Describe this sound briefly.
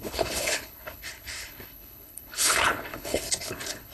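Paper pages of a coloring book being turned and handled.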